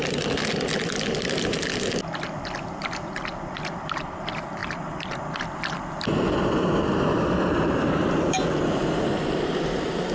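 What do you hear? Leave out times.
Dog chewing and licking food off a paper wrapper.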